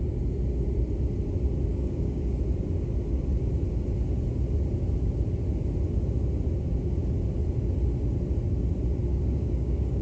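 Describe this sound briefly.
Jet airliner engines heard across an airfield as a steady low rumble.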